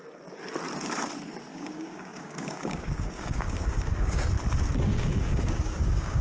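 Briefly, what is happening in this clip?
Wind buffeting the microphone of a handlebar-mounted action camera on a moving e-bike.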